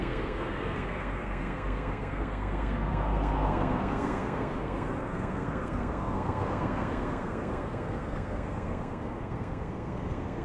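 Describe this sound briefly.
Cars passing on a village street.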